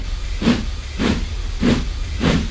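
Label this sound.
steam locomotive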